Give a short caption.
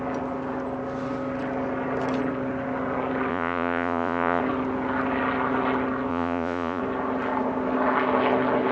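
Jet airliner engines.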